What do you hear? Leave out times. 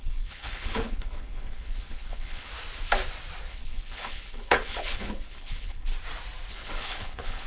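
Irregular knocks and clatters of cod and fishing gear on the metal deck of a cod jigging boat, over a steady low rumble and hiss.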